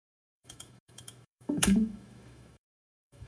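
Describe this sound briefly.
Computer keyboard keystrokes and clicks in short scattered clusters with dead silence between them, as a command is copied, pasted into a terminal and run.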